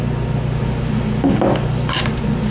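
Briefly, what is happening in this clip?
A pint glass set back down on a table.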